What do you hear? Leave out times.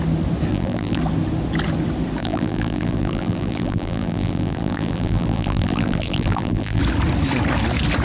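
Shallow water sloshing and splashing as people wade and work a net trap by hand.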